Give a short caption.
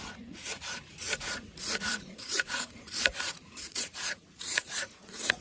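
Kitchen knife slicing peeled onions on a wooden chopping board.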